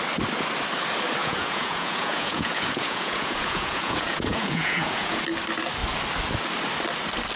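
A rushing mountain stream as a steady hiss, with scattered sharp knocks and clinks of boots and a fixed chain on wet rock as a hiker climbs down a slippery slab.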